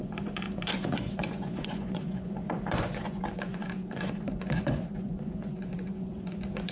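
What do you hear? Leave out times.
Small plastic clicks and rattles as a car-door electrical connector with a locking tang is worked loose by hand.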